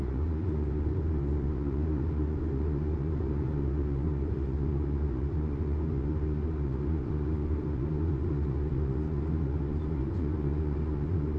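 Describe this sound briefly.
Steady cabin noise inside an Airbus A220 on descent: an even low rumble from its Pratt & Whitney PW1500G geared turbofan and the airflow, heard from a window seat beside the engine.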